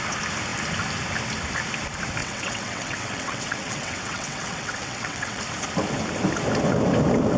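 Rain falling, with scattered drop ticks over a steady hiss. About five and a half seconds in, a low rumble of thunder builds and grows louder.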